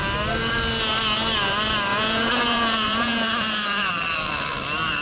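Engines of radio-controlled offshore racing model boats running at speed, a high whine wavering up and down in pitch. A lower engine note drops away about four seconds in.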